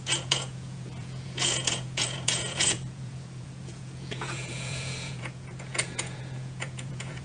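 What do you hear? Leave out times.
Small steel parts on a mini lathe headstock spindle clicking and rattling in short bursts as the gears and collar on the spindle end are handled and turned by hand.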